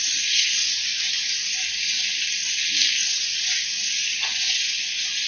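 Tiny electric motor and gears of a 1:64-scale toy RC car whirring in a high-pitched hiss that swells and fades as it drives.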